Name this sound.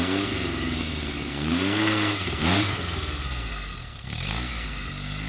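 car engine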